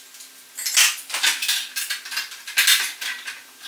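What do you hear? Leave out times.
Thin-walled 3D-printed plastic wing parts being handled and pressed together by hand: a series of irregular plastic clicks, scrapes and crackles, several sharper ones standing out.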